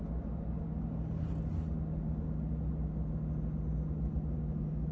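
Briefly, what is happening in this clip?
Steady engine and tyre noise of a truck driving at road speed, heard from inside the cab as a constant low rumble.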